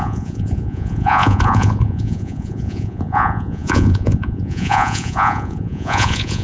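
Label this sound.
animal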